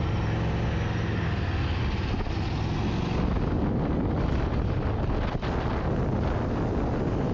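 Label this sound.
motorcycle engine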